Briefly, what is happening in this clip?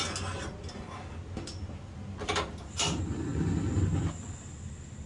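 A stainless steel pot is set down on a gas stove's burner grate with two sharp metal clanks.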